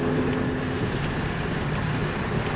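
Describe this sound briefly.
Steady engine and road noise inside the cabin of a moving vehicle.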